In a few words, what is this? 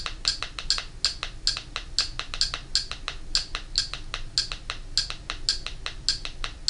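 menu clicks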